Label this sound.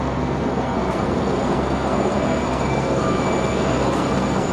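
diesel locomotive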